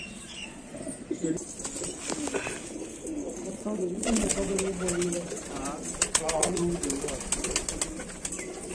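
Domestic pigeons cooing in a loft, low wavering calls repeated through most of the stretch. A run of sharp clicks or wing flaps comes in the middle.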